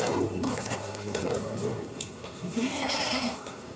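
Goats bleating, with one longer wavering bleat about three seconds in and a sharp knock at the very start.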